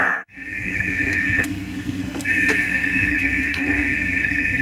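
Icom IC-705 transceiver: the hiss of band static from its speaker cuts out about half a second in as it switches to transmit. A steady two-note tone then sounds twice, briefly and then for about two and a half seconds, with a click at each start and stop, as the transmitter is keyed into the freshly tuned magnetic loop to check its SWR. A low hum runs underneath.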